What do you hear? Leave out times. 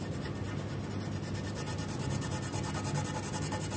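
Orange coloured pencil shading quickly back and forth on paper, a continuous scratchy rubbing of pencil lead on the sheet, over a steady low hum.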